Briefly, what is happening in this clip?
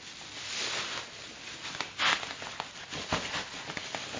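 Plastic bag rustling in several short bursts, with light clicks and knocks, as a wireless speaker is pulled out of its protective bag.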